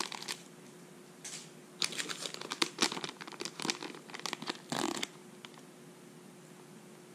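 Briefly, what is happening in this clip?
Crinkling and tearing of a plastic retail bag as gloved hands open it to take out small brass fittings, in several separate bursts.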